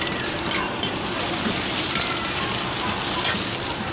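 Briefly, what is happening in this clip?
Egg and cabbage frying in hot oil in a wok: a steady sizzle, with a metal ladle clinking and scraping against the wok a few times.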